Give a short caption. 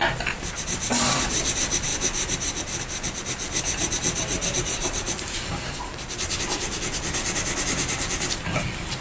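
Colour pencil shading on paper.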